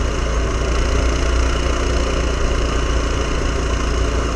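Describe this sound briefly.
A small off-road vehicle engine running at a steady, even speed, with ride noise underneath.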